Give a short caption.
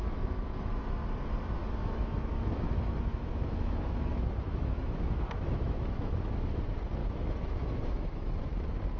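Motorcycle engine accelerating up through the gears: the pitch rises.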